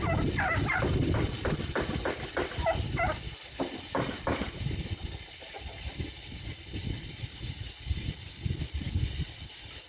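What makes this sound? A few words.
turkey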